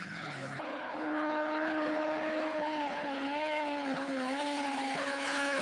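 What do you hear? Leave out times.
Hill-climb competition cars driven hard up a twisting road. The first engine grows louder as the car approaches.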